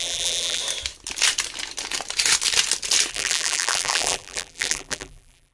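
A Pokémon booster pack's foil wrapper being torn open and crinkled by hand as the cards are pulled out, with a sharp rip about a second in and dense crinkling after it. It cuts off suddenly just before the end.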